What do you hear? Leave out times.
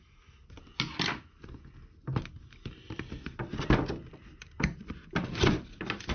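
Cardboard box being handled on a workbench: a series of irregular knocks and thunks, with the cardboard scraping and tapping as it is moved and tipped over.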